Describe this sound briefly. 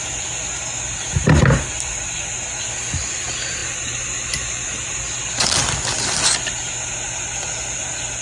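Scattered knocks and taps of metal pliers and small jars on a wooden workbench while jig heads are dipped in powder paint. There is a single sharp knock, a short soft hiss, a short cluster of knocks, and later a quick run of several taps.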